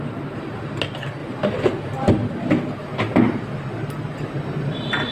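A spoon and containers clinking and knocking against a stainless steel mixing bowl: a handful of sharp clicks between about a half and three seconds in, over a steady low hum.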